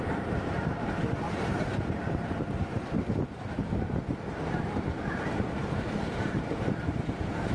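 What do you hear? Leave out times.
Motorboat under way, its engine running steadily, with wind buffeting the microphone and water rushing along the hull.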